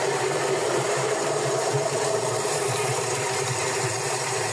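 Homemade feed chopper built into a washing-machine cabinet, driven by a washing-machine motor, running with a steady hum and whirr.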